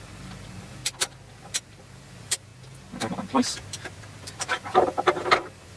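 Metal parts of a belt grinder's tool arm being handled and fitted together: a few sharp, separate clicks and clinks, then quicker runs of clicking near the end as a plate is slotted into the arm.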